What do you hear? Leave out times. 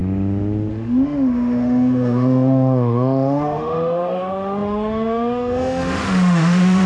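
Hill-climb race cars accelerating hard up the course one after another. Each engine's pitch climbs and drops back at every upshift.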